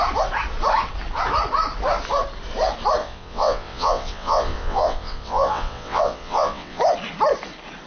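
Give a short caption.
A dog barking over and over.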